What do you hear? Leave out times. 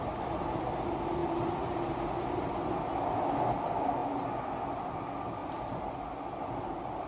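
Inside an SMRT C151B metro car running in a tunnel.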